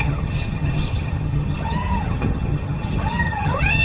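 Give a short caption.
Young kittens meowing: a run of short, high mews that rise and fall in pitch, sometimes two at once.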